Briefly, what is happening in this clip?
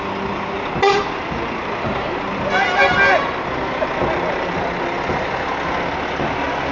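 Heavy parade lorries moving slowly past, their engines making a steady running noise.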